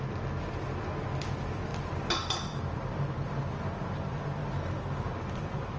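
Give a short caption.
Bone broth simmering in a wok on a gas burner, a steady bubbling hiss.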